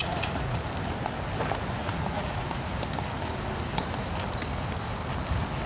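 Steady high-pitched chorus of insects, an unbroken shrill drone with a fainter second tone below it.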